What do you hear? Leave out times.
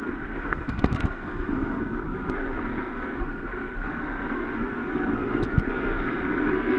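Rushing wind on a helmet-mounted camera and the scrape of sliding down packed snow, growing louder as speed builds.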